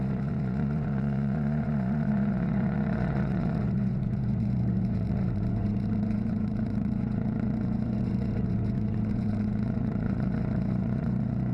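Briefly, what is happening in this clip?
Yamaha XT 600 single-cylinder four-stroke engine running under way, heard from the bike itself. The engine note drops and climbs again a few times.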